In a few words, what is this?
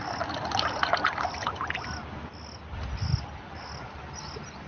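cricket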